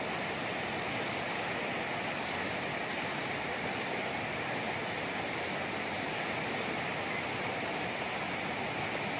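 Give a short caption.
Steady rush of water from a wide, muddy river running high and fast.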